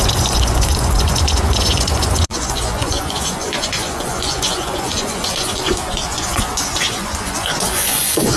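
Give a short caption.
Water running from a garden hose into a cut plastic bottle and overflowing, splashing and dripping onto a stone table top, with many small drips and splats.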